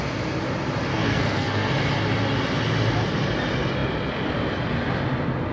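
Street traffic noise, a steady rumble and hiss that swells about a second in and eases after about five seconds.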